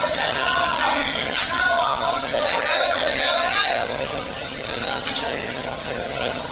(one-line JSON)
{"title": "Gestosa, Vinhais (PT). after the concert, drunk people singing (A.Mainenti)", "latitude": "41.88", "longitude": "-7.15", "altitude": "713", "timezone": "Europe/Berlin"}